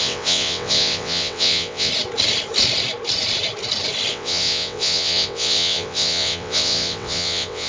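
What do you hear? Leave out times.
Wood lathe spinning a large cylindrical wood blank while a hand-held turning tool cuts and scrapes it.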